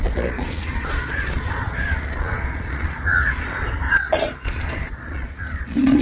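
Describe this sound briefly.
Crows cawing over and over in a close run of calls.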